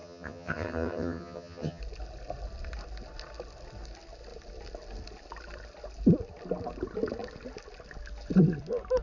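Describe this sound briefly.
Underwater recording: water gurgling and sloshing past the camera.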